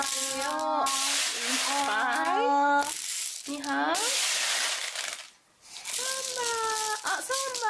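Small plastic beads rattling and pouring as a toy plastic spoon scoops them up and tips them into a plastic plate compartment, in several spells with a brief silence a little past the middle.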